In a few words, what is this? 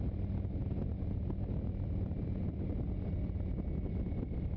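motorcycle engine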